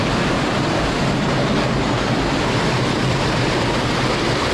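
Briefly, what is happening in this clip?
Steady rush of water from a rocky stream tumbling over small cascades.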